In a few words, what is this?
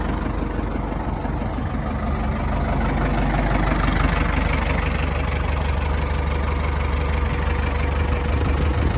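tractor engine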